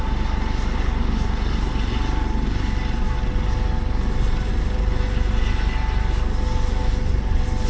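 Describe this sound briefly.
Airbus AS365/565 Dauphin twin-turboshaft helicopter running on the ground with its main rotor and Fenestron tail rotor turning.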